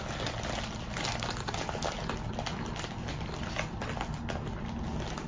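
Close-up chewing of a Fruit Roll-Up frozen hard around mint chocolate chip ice cream: a steady run of small crunches and crackles.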